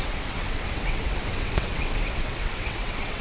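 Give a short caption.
Wind rumbling on an outdoor nest-camera microphone.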